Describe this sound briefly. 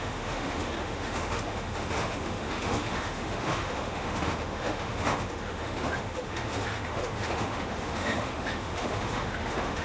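Loaded narrow-gauge field-railway tipper wagons rolling past on the track: a steady rumble with many clacks and knocks from the wheels and couplings.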